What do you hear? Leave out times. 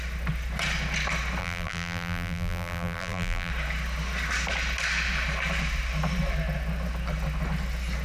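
Ice hockey play at close range: skate blades scraping and carving on the ice.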